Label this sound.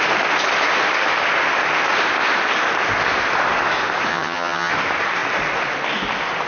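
applause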